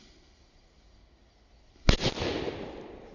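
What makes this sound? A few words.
firecracker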